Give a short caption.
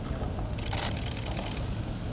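Press photographers' camera shutters firing in rapid bursts.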